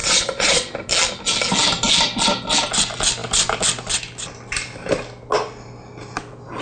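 Socket wrench ratcheting in quick, even clicks, about four a second, as it backs out the bolts that hold an air compressor pump to its tank. The clicking stops about four and a half seconds in and is followed by a couple of sharp knocks.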